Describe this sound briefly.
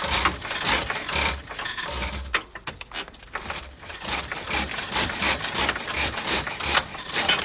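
A veteran car's engine being hand-cranked on half compression with its starting handle: the crank and engine clatter and thud as it turns over in bouts.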